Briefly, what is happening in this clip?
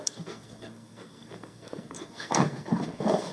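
Dogs panting in rough, breathy bursts during rough play, an Irish Wolfhound with an Aussiedoodle puppy.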